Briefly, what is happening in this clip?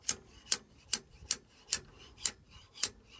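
Small slide hammer on an M8 adapter threaded into a rusted-in dipstick tube stub in an '02 Mercruiser 3.0 engine block.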